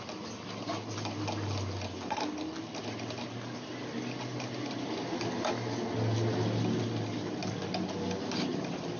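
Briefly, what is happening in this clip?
Metal spoon pressing and mashing boiled guavas in a wire-mesh strainer to squeeze out the pulp, with soft scraping and irregular sharp clicks of the spoon against the metal mesh.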